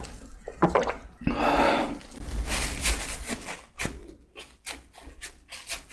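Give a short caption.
Close-miked swallowing from a drink can, a few separate gulps.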